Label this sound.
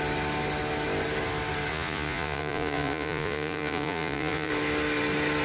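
hedge trimmer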